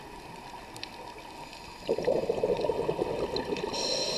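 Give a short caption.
Underwater scuba breathing through a regulator.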